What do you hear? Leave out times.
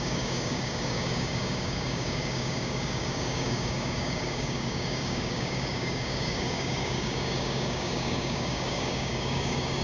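Rotax 912 flat-four engine and propeller of a Jodel D-11 light aircraft running steadily in flight, heard from inside the cockpit as an even drone with a strong low hum.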